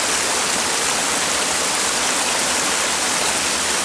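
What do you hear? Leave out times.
Rocky mountain stream rushing and splashing over boulders and small cascades, a steady rush of water.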